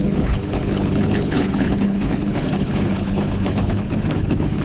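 Electric mobility scooter driving along a rough road: a steady hum from its motor and drive, over the rumble of its small tyres on the asphalt.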